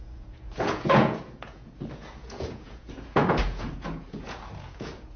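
Door sounds: a series of knocks and thuds as a door is handled and shut. The loudest strike comes about three seconds in and is followed by a low rumble.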